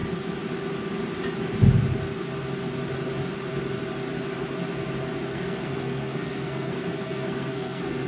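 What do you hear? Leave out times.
Steady hum of a Tormach 1100MX CNC mill as it references its X axis.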